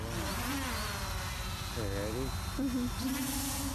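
A person's voice making wordless, drawn-out sounds, ending in one long held note, over a steady low rumble. A faint thin high whine from the small hovering quadcopter drone runs through the middle.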